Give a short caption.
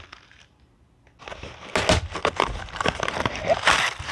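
Cardboard cosmetics box being handled and opened, with a few sharp clicks and scrapes.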